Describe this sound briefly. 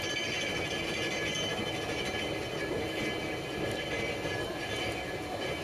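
A 1930-built steel railway turntable rotating, with a steady rumble from its running gear on the rail and a high, steady whine over it.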